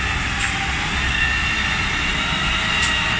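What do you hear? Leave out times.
Diesel engine of a 5-ton rough-terrain forklift, a Cummins QSF3.8 four-cylinder, running as the machine approaches.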